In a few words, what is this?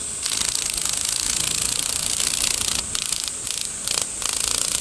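cicada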